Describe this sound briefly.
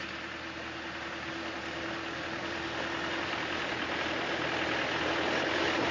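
Land Rover Defender's turbo-diesel engine running as the vehicle drives a rocky dirt track, heard in several short takes that change abruptly. In the last take the engine grows steadily louder as the vehicle approaches.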